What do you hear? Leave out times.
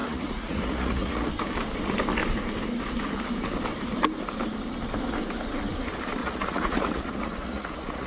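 Mountain bike rolling fast down a dirt flow trail: tyre rumble and wind buffeting the microphone, with a steady clatter of the bike rattling over bumps.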